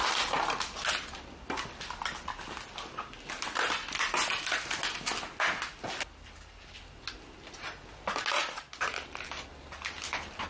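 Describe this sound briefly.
Footsteps crunching over debris on a littered floor.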